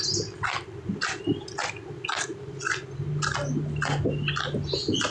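Footsteps crunching on loose river stones and gravel at an even walking pace, about two steps a second.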